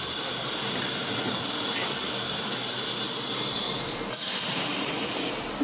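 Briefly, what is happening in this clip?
CNC router with an automatic tool changer running a tool-change cycle.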